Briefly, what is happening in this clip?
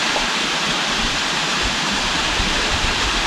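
Steady rush of falling water from a waterfall stream, an even hiss with no breaks.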